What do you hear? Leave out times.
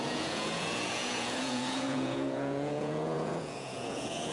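Several classic cars' engines revving as they pull away one after another, each rising in pitch as it accelerates.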